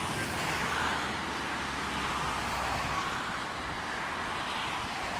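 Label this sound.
jet airliner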